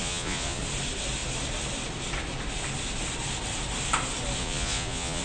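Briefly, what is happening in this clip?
Whiteboard eraser rubbing marker off a whiteboard in repeated wiping strokes, faint, over a low steady room hum.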